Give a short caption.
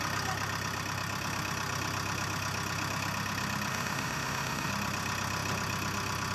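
Steady engine-like idling drone, even in pitch throughout.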